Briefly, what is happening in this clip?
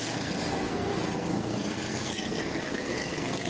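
Several racing karts' small engines running on track, their pitch rising and falling continuously as they accelerate, lift for corners and pass by.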